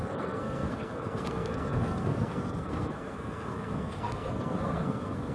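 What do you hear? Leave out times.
Indistinct background voices over a low, fluctuating rumble, with a faint steady high tone and a few scattered clicks.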